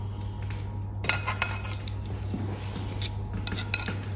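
Metal kitchen tongs clicking as they snap shut on asparagus spears and tap the rim of a non-stick frying pan. Light metallic clicks come in two bunches, one about a second in and another past the middle.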